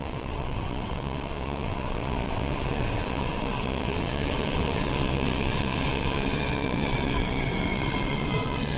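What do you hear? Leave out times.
A Helsinki metro train running along an underground platform.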